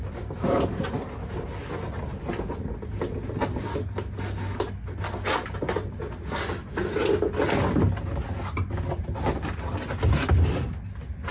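Cardboard boxes and packaging being lifted, slid and set down: irregular scrapes, rustles and knocks, with the loudest knock near the end.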